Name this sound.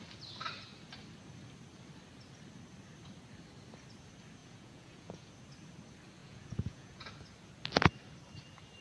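outdoor ambience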